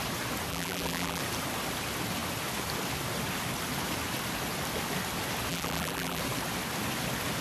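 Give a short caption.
Water running in a Scottish Highland mountain river, a steady, unbroken flowing noise.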